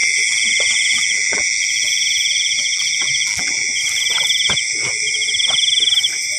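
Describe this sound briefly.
Night insect chorus: crickets and other insects trilling steadily in several high pitches.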